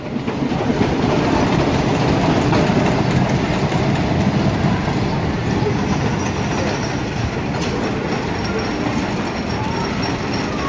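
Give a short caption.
Roller coaster train rumbling steadily along its wooden track.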